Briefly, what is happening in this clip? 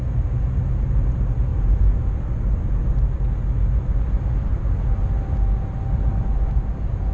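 Steady road noise inside a Škoda car's cabin at motorway speed: a constant low rumble of engine and tyres with hiss over it.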